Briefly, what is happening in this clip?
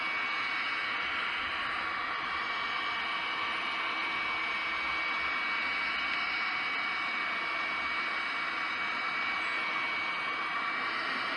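Electric heat gun running steadily, its fan blowing hot air into an aluminium crankcase: an even rush of air with a constant high whine.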